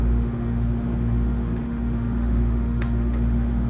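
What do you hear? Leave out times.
Steady low mechanical hum of a room, with a few faint clicks and taps as a small action-camera battery is handled.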